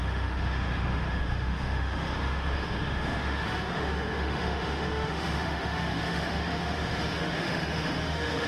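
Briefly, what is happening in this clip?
Class 180 diesel multiple unit running through the station: a loud, steady low rumble of its underfloor diesel engines and wheels on the rails.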